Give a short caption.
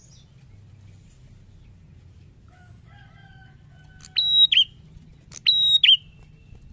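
A caged prenjak calling.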